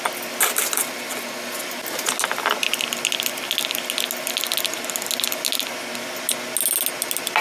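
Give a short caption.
Chopsticks clicking and tapping against a ceramic bowl while stirring a flour-and-water batter and coating tofu pieces.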